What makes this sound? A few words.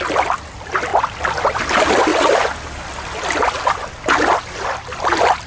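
water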